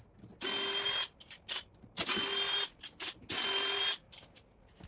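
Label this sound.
cordless drill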